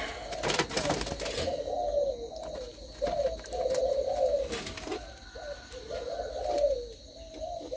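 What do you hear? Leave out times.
Spotted doves cooing over and over, several birds overlapping in short phrases, with a few sharp knocks among them.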